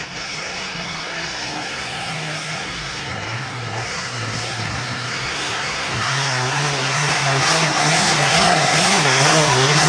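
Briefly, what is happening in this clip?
Pro Field pulling tractor's turbocharged diesel engine under full load, growing louder over the run with its pitch wavering up and down.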